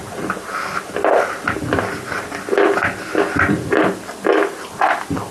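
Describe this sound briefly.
Close-up dry crunching and chewing of cubes coated in roasted nakumatt clay paste.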